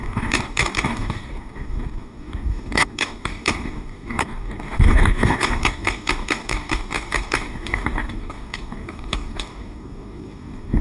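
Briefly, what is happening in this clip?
Paintball markers firing.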